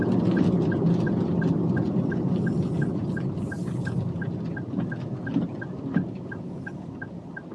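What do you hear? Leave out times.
Toyota TownAce camper van driving on a wet road, its tyre and engine noise easing off as it slows.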